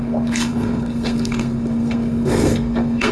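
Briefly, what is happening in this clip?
Close-up chewing of lobster tail meat with scattered wet mouth clicks.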